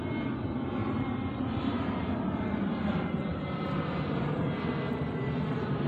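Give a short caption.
Jet airliner climbing out overhead just after takeoff.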